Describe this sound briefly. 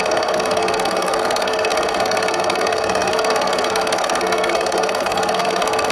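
8mm film projector running: a steady mechanical whir that does not change.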